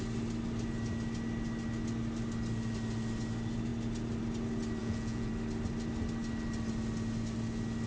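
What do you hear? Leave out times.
Combine harvester running steadily while harvesting: an even engine and machinery drone with a faint high whine above it.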